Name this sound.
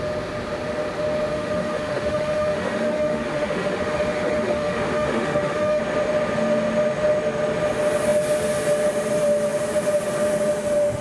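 freight train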